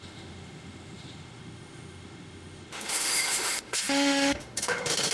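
Low room tone, then about three seconds in, whole coffee beans poured from a paper bag rattle into a ceramic mug. A sharp click and a brief steady whir follow, then rapid rattling and clinking as the grinder's stainless steel container and lid are handled.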